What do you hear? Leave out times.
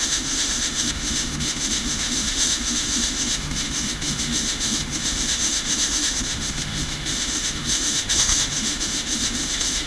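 Steady underwater crackling and fizzing hiss, heard through an underwater camera in lake water.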